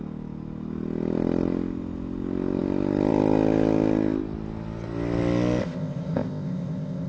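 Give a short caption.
KTM 690 Duke's single-cylinder engine under way, its pitch climbing as it pulls hard out of bends several times and dropping back each time the throttle closes.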